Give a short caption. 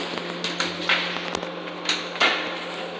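Inside an Otis Series 7 traction elevator car: a low steady hum.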